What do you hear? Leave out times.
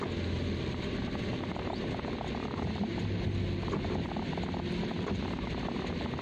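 Car driving on a rain-soaked road, heard from inside the cabin: a steady engine hum that drifts up and down in pitch, under a continuous hiss of tyres on wet tarmac.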